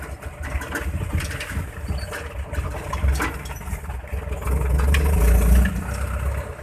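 Boom truck engine running, heard from inside the cab as the truck rolls slowly into a flooded stretch of road; the engine swells louder about four and a half to five and a half seconds in. Scattered clicks and rattles sound over the low rumble.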